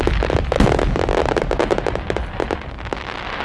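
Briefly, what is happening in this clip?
Aerial fireworks crackling.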